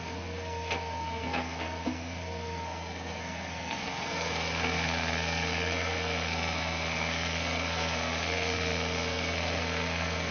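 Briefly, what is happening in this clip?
Hitachi Zaxis 48U mini excavator's Yanmar 4TNV88 four-cylinder diesel running steadily as the machine is test-operated after a control valve repair, its level dipping and recovering a few times.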